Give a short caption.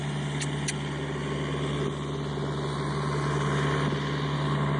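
Farm tractor engine running steadily while plowing the field, a constant low drone, with wind on the microphone.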